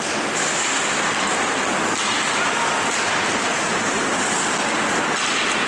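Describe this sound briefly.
Ice hockey game sound in an indoor rink: a steady loud wash of arena noise with skate blades scraping the ice now and then.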